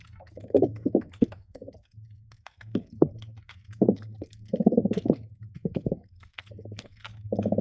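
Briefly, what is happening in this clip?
Croakers calling underwater, picked up by hydrophones.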